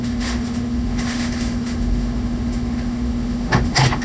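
An electric power tool's motor running with a steady hum, not under heavy load, and two sharp knocks near the end.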